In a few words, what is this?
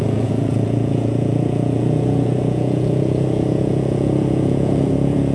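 motorcycle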